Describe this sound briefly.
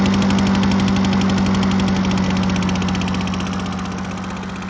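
Victa Mustang 160cc two-stroke lawn mower engine running steadily at full throttle.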